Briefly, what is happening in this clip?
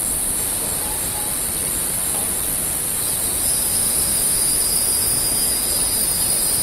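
Steady high-pitched insect chorus.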